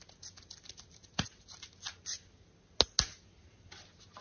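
Hand-handling noise of a sandpaper sheet being pressed onto a small foam hook-and-loop hand-sanding pad: light rustling and scraping of the paper, a knock about one and a half seconds in, and two sharp taps close together about three seconds in.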